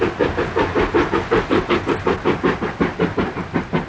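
A Stanier 'Black Five' two-cylinder 4-6-0 steam locomotive working hard, with an even, sharp exhaust beat of about five beats a second that grows louder over the first two seconds. It is starting a train up a 1 in 50 gradient, hard work for the engine.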